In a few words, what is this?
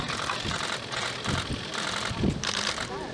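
camera shutter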